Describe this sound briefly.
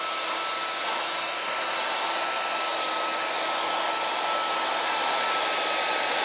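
Handheld hairdryer running on its high heat setting: a steady rush of air with a constant whine from the motor and fan.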